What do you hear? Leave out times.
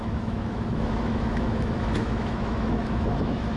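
Crab boat's engine running steadily with a constant hum under wind and water noise.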